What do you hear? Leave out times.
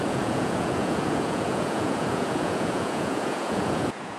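Rushing water.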